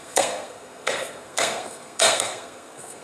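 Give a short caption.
Wooden chess pieces clacking onto the board and the chess clock being pressed, move after move, in a fast blitz game.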